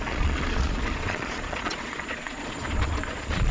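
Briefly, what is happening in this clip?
Mountain bike riding a dirt singletrack, heard from a camera mounted on the rider: wind rumbling on the microphone over a steady crackle of knobby tyres on dirt and leaves, with frequent clicks and rattles from the bike.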